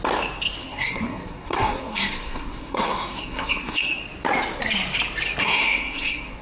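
Tennis rally on a hard court: the ball is struck back and forth by the players' rackets, six sharp pops about every second and a half.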